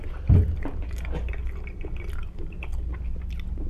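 Close-miked mouth sounds of a person chewing and sipping a drink from a glass: small wet clicks, with a soft low thump about half a second in.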